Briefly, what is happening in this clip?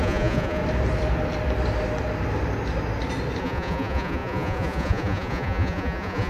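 ED161 electric multiple unit (PESA Dart) moving away: a steady rumble of its running gear that slowly fades as it recedes.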